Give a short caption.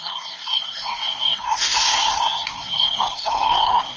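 Frog and insect chorus at dusk: a fast, steady run of short high chirps over a lower pulsing croak that swells louder several times. A few sharp clicks come through.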